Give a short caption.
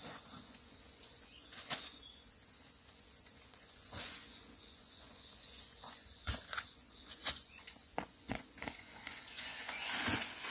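Steady, high-pitched insect chorus, with scattered sharp knocks and clicks.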